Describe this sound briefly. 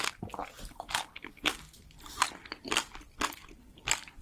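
Close-miked eating of mint chocolate ice cream with chocolate pieces: many sharp, irregular crunches and bites with wet chewing in between.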